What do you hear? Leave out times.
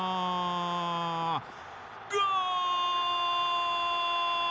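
A Spanish-language football commentator's drawn-out goal cry.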